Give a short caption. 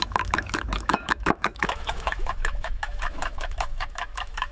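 Metal spoon beating duck eggs in a glass bowl.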